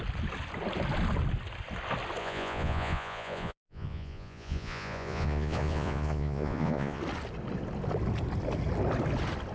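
Wind buffeting the microphone over choppy sea water splashing and lapping around a paddled kayak. The sound cuts out completely for a moment about three and a half seconds in, then the wind and water go on.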